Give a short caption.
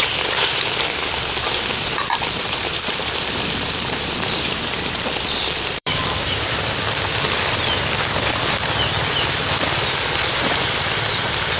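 Frog meat sizzling in a wok while a metal spatula stirs it, scraping and clicking against the pan.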